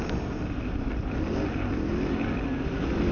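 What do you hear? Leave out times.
Dirt Super Late Model race car's V8 engine running hard at racing speed, heard from inside the cockpit, its revs climbing and dropping again in repeated waves, lap after lap.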